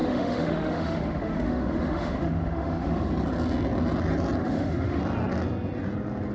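Military fighter jet flying a low display pass, its engine noise a loud, steady rush.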